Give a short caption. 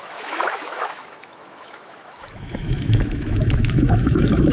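Scuba diver breathing through a regulator underwater, heard through the GoPro's housing: long, loud rumbling bursts of exhaled bubbles alternating with shorter hissing inhalations, about three breaths.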